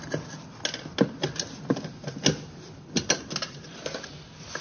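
Irregular sharp clicks and taps of an electrical cable and its connector being worked by hand into a dishwasher's metal junction box.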